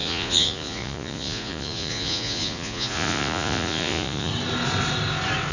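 Aviary birds calling: a sharp squawk about half a second in, then a thin high whistle and overlapping chattering calls through the second half.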